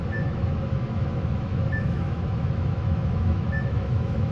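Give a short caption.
Mitsubishi traction elevator car travelling down with a steady low ride noise.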